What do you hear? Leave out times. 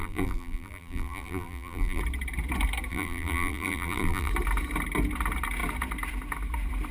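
Wind buffeting the microphone on a sailboat heeled hard over, with water rushing past the rail and scattered knocks and clunks on deck.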